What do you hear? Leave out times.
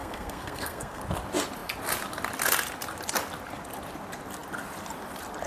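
Eating and mixing bhelpuri from a plastic bowl: scattered short clicks of a spoon against the bowl, with crunches and rustles of the puffed-rice mix, over a steady low room hiss.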